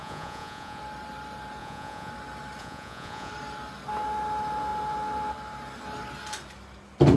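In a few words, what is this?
hair dryer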